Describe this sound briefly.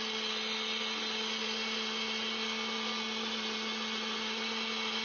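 Electric blender motor running at a steady speed with a constant hum and whir, puréeing pennywort leaves in coconut water.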